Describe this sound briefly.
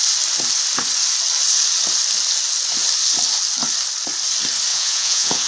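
Mushrooms frying in tomato sauce sizzle steadily in a nonstick frying pan while a wooden spatula stirs them, knocking and scraping against the pan in quick, irregular strokes.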